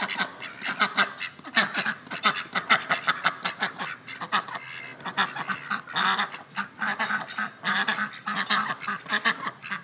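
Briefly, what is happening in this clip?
Ducks calling: many short, harsh calls in quick succession.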